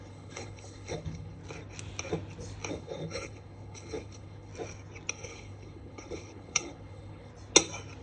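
Table knife and fork scraping and cutting through a cheese-topped meat cutlet on a ceramic plate: a run of small scrapes and ticks, with two sharp clinks of metal on the plate near the end.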